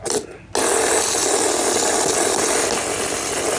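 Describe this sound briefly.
A plastic Doodle Top pen spinning top whirring on paper, its pen tip scratching, with scattered light clicks from the toys being handled.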